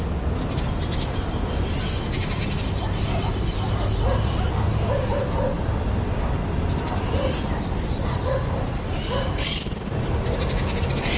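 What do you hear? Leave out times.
Outdoor bird calls over steady low background noise.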